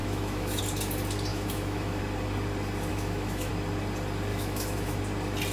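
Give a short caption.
A steady machine hum, with faint light clicks and taps of small things being handled at a kitchen counter scattered through it.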